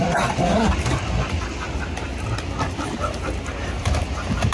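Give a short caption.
Dogs moving close by.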